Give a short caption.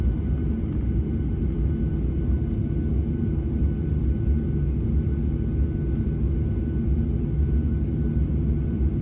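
Boeing 737-800's CFM56-7B jet engines running as the airliner rolls on the runway for departure, heard inside the cabin: a steady, loud, deep rumble with a faint steady whine above it.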